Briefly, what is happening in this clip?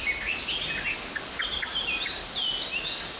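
Small songbirds singing.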